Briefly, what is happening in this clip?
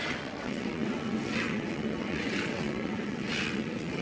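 Busy indoor shop ambience: a steady hum of air handling and room noise under a murmur of indistinct voices, with scattered soft rustles and clicks.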